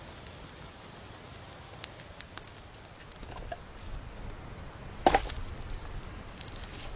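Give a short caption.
Wood campfire burning with occasional sharp crackles and pops.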